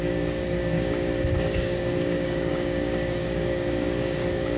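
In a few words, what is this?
hum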